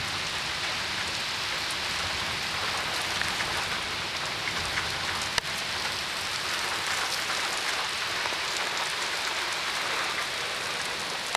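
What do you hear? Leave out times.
Heavy rain pouring down steadily during a bow-echo squall-line thunderstorm, a dense loud hiss.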